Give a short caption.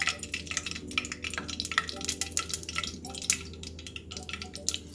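Melted ghee poured from a glass bowl into a stainless-steel saucepan.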